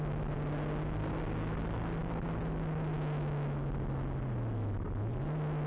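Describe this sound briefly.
Toyota Celica GT-Four ST185's turbocharged 3S-GTE four-cylinder engine running hard under load, heard loud from inside the stripped, caged cabin. Its note climbs.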